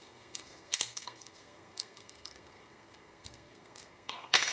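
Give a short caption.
Master Lock ProSeries 6127 padlock being worked with its key: scattered sharp metallic clicks and clacks as the key turns and the shackle is opened and moved.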